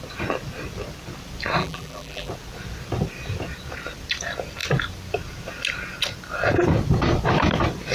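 A person chewing and biting food close to the microphone, with sharp crunchy clicks scattered throughout and a denser, louder stretch of chewing about six and a half seconds in.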